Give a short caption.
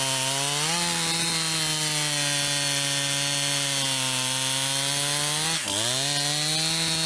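Stihl MS 271 Farm Boss two-stroke chainsaw cutting through a large log.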